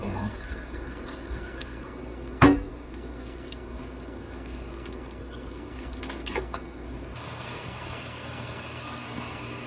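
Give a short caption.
A knife filleting a lake trout on a wooden cutting board: scattered soft scrapes and small clicks.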